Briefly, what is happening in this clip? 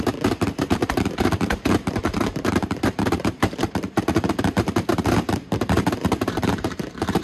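Fireworks display barrage: a rapid, unbroken stream of bangs and crackling from aerial shells bursting overhead.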